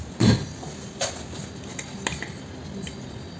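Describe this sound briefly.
A brass fitting stripped from a steam iron set down on a workbench, with tools clinking as they are handled.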